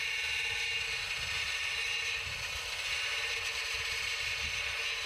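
Ingersoll Rand 12-volt cordless finger belt sander running steadily under hard pressure, its belt grinding into a spot weld in car body sheet metal to relieve the weld so the panel can be split apart. A loud, even high whine with many layered tones.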